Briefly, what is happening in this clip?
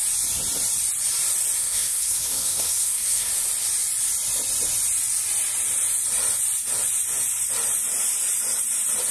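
High-pressure washer spraying water against a steel tanker trailer: a steady, strong hiss over a low hum.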